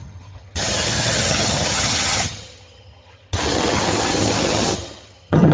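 Compressed-air spray gun hissing in two long bursts as it sprays contact adhesive onto the foam of an armchair backrest, then a brief knock near the end as the gun is set down on the table.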